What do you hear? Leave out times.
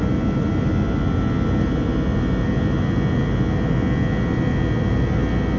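Airbus A321's IAE V2500 turbofan engines spooling up to takeoff thrust, heard from inside the cabin.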